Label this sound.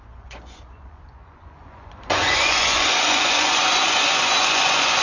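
mitre saw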